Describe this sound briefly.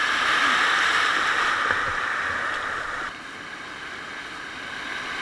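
Rushing whitewater around an open canoe running a river rapid.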